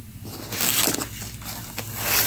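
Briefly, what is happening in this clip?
Cardboard packing and a plastic-sleeved art board being handled and turned: a few short rustles and scrapes.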